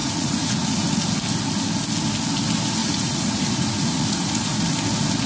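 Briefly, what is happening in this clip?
Lamb chops and garlic sizzling steadily in oil in a frying pan, with a steady low hum underneath.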